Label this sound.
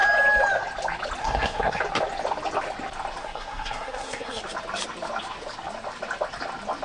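rooster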